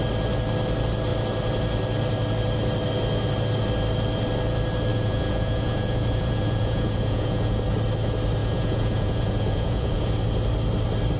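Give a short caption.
Helicopter in flight, heard from inside the cabin: a loud, steady engine and rotor drone with constant whining tones over it.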